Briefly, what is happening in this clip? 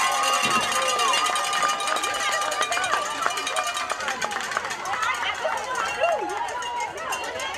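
A crowd of spectators shouting and yelling.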